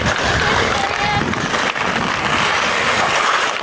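Ice hockey skates scraping across outdoor ice and sticks clacking against each other and the puck in a close battle for the puck. A few voices call out briefly early on.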